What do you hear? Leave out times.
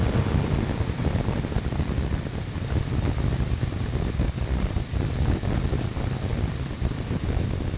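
Triumph Tiger 955i motorcycle riding along, its inline-three engine running under steady wind rush and buffeting on the mirror-mounted camera's microphone.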